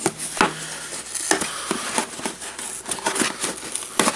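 Cardboard box being handled and pulled open by hand: three sharp cardboard knocks, about half a second in, at a second and a half, and near the end, among lighter taps, scraping and rustling.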